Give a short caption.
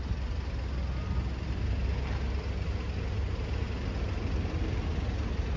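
Honda VFR800F's V4 engine idling steadily with a low, even rumble.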